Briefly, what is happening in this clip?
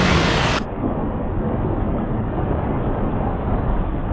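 Wind noise on the microphone over a 4x4's engine revving up and down as it works on slippery ground.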